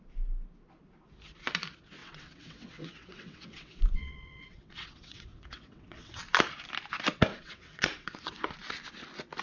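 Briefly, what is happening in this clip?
Brown kraft-paper envelope being torn open and crumpled by hand.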